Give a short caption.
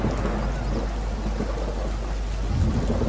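Steady low hum under an even rushing noise, with a few louder rumbling swells.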